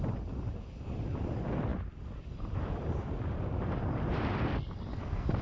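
Wind buffeting the microphone of a camera riding on a mountain bike going downhill fast, over the rumble of the tyres and bike on dirt trail and then on pavement. The rush swells and dips in loudness.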